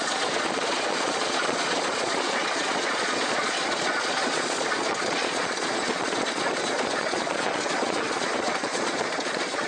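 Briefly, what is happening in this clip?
Steam locomotive Pere Marquette 1225, a 2-8-4 Berkshire, running at speed: a loud, steady rush of exhaust and rolling train noise, heard from a car pacing alongside and mixed with that car's road noise.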